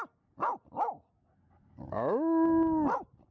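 A heeler cattle dog barking at horses: four quick barks, then one long rising howl held for about a second, then a single bark near the end.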